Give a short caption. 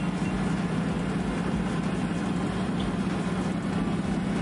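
Jeep Cherokee 4.0-litre straight-six engine idling steadily just after being started.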